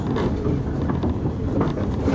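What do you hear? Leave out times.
An electric train running, heard from inside the carriage: a steady low rumble with the irregular clatter of wheels over rail joints and points.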